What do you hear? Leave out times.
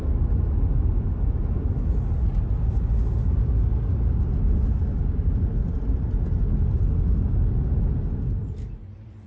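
Steady low rumble of road and engine noise inside a moving car's cabin.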